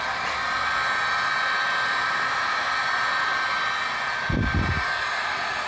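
Electric heat gun blowing steadily with a faint whine while shrinking heat-shrink tubing over a crimped battery-cable lug. A few brief low thumps come about four and a half seconds in, and the blower winds down near the end as it is switched off.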